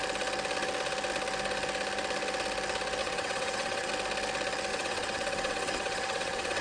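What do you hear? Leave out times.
Home-movie film projector running: a steady mechanical whirr with a constant tone, unchanging.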